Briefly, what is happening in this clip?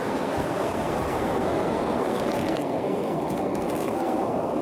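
Steady wind on the microphone over surf breaking on the shore.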